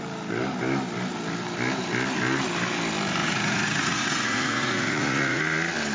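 Small motor scooter engine revved in quick up-and-down swells, then held at high revs as the scooter is ridden, easing off briefly and picking up again near the end.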